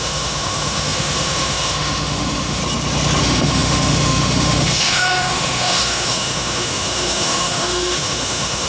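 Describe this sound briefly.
Homemade band sawmill running steadily while its band blade cuts through wooden boards, a constant machine drone under a high sawing hiss. The hiss drops away briefly several times, between cuts.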